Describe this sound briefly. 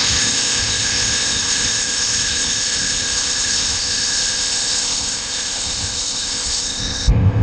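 Handheld fiber laser welder on a metal tube: a few short bursts as it tacks.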